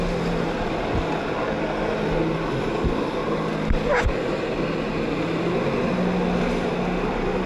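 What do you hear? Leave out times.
Jet ski engine running under steady load to drive a flyboard through its hose, with water rushing in the wake.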